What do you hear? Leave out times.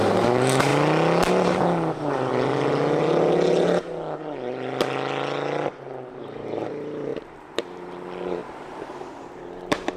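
Turbocharged five-cylinder engines of modified Mk2 Ford Focus RS and ST hatchbacks accelerating away, the revs climbing and dropping several times through gear changes.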